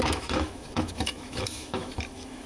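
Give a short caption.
Hard plastic toy playset handled close to the microphone: a rapid, irregular run of small clicks and knocks as fingers move over and shift its plastic pieces.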